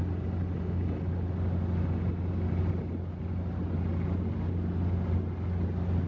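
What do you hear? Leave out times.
Steady low drone of a passenger launch's engine, with a hiss of wind and rushing water over it.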